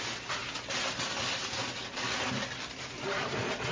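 Aluminium foil crinkling and rustling as it is handled, with a few sharper crackles.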